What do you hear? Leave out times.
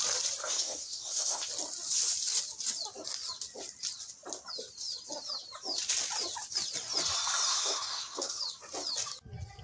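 A flock of chickens clucking and calling, with many short sharp taps among the calls.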